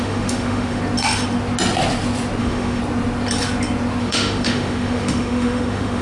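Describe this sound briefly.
Crushed ice being scooped into tall glasses with a metal scoop: irregular clinks and scrapes of metal against ice and glass, over a steady low hum.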